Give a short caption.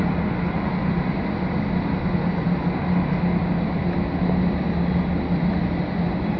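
Boeing 737-800's CFM56 turbofan engines running steadily at taxi idle: a constant low hum with a thin, steady high whine.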